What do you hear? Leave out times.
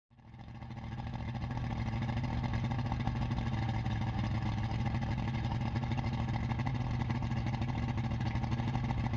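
Johnson FastStrike 150 V6 two-stroke outboard running at a steady speed out of the water, fed by a garden hose on its lower unit.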